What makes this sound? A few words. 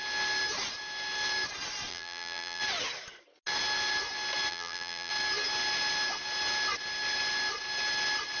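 table saw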